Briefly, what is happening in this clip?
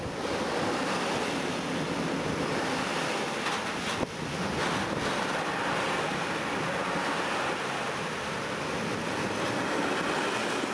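Freight train of stake flat wagons loaded with steel beams rolling past at close range: a steady rumble and roar of wheels on rail.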